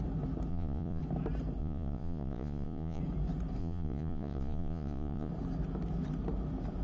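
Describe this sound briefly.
Steady low rumble of wind on the microphone and tyre noise from a bicycle riding along a road, picked up by an action camera mounted on the bike.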